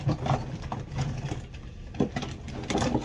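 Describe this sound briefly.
Hands rummaging through a cardboard box of makeup, small plastic cosmetic packages clicking and knocking against each other in a run of irregular light clatters.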